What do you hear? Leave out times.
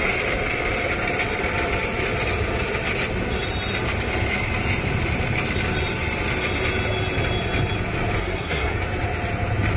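Steady street traffic noise: engines idling and running, a continuous low rumble with a few faint clicks.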